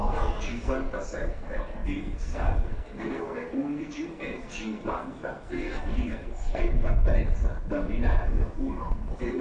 Anouncements, Franzensfeste, Bozen, Italien - Station Franzensfeste
Waiting for the train from Bologna. The anouncements in Italian and German are repetetive. A local train is coming. A train drives through the station. Birds are singing. Young students are chatting. A siren, the usual saturday noon test. Some wind. There is a cut where one train became to loud, as I hope quite audible.
Fortezza BZ, Italy